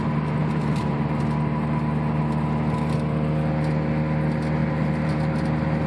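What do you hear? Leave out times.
Straight-piped 1987 Mazda RX-7's naturally aspirated 13B rotary engine with headers, heard from inside the cabin as it cruises at steady revs, around 2,500 rpm, over tyre and road noise.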